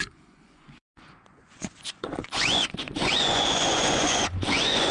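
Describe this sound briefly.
Milwaukee M12 cordless drill with a step bit boring through 3/8-inch steel plate.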